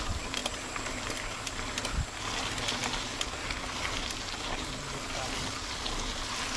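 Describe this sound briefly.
A vehicle being driven over a compacted dirt road surface: a steady rumble of tyres and engine.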